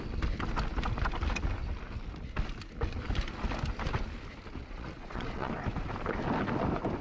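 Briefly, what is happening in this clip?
Mountain bike descending a dirt trail at speed: continuous tyre noise and wind rumble on the camera microphone, with the bike rattling and knocking over bumps throughout.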